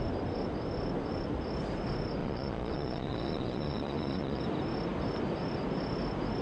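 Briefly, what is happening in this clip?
Steady rushing of a mountain river over its rapids, with a high-pitched chirp repeating at an even rhythm over it.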